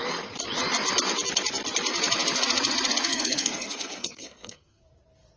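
Sewing machine running and stitching a seam through fabric with a rapid, even stitch rhythm, stopping about three quarters of the way through.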